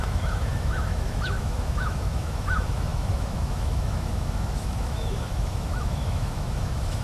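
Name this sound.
bird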